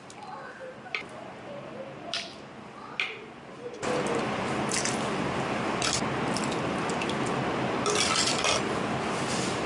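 A steel ladle clinking a few times against clay pots while thick chicken curry is ladled into a clay serving bowl, with soft squelching and dripping of the curry. About three and a half seconds in, a steady background hiss comes in and stays.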